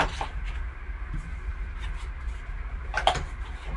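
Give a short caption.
Cardboard trading-card box and a hard clear plastic card case being handled: a scattering of short clicks and scrapes as the box lid is opened and the cased card taken out.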